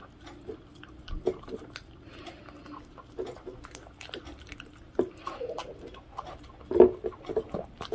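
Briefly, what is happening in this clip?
A poodle eating dry kibble from a bowl.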